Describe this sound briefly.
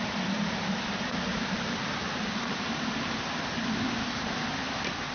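Fountain jets splashing in a park: a steady hiss of falling water.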